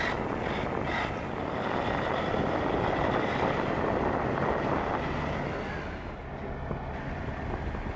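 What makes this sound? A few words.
semi truck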